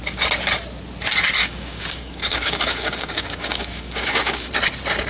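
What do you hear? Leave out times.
Pen nib scratching on paper in short, irregular strokes as someone writes by hand.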